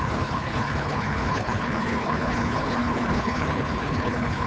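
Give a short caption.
Hokuriku Juki Kogyo narrow-gauge diesel locomotive's engine running steadily while under way.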